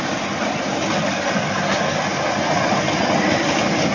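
A small children's ride-on train running steadily along its circular rail track.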